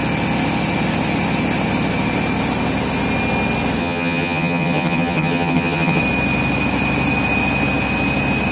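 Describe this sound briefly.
Overloaded front-loading washing machine in its final spin: a steady motor whine over a low rumble from the drum, its pitch creeping slowly upward as the drum gathers speed.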